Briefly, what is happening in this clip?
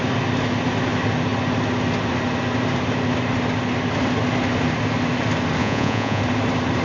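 Heavy oilfield rig truck driving on a gravel road, heard from inside the cab: a steady diesel engine drone mixed with tyre and road noise.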